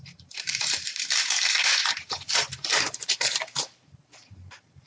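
Foil wrapper of an Upper Deck Series 1 hockey card pack being torn open and crinkled, a dense crackle lasting about three seconds, followed by a few faint ticks of cards being handled.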